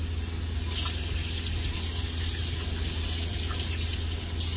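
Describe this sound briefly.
Kitchen tap running into a stainless steel sink, the stream splashing over hands as a squid is rinsed under it. The splashing swells briefly a couple of times as the hands move in the stream.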